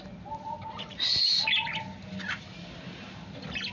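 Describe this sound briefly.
Budgerigars chirping and warbling in a breeding cage.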